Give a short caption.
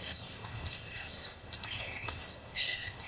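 Canaries calling.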